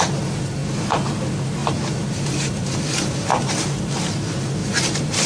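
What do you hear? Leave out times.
A knife cutting a soft semolina cake into slices in an aluminium tray: a handful of sharp clicks where the blade meets the metal, with brief soft scraping and rubbing between them.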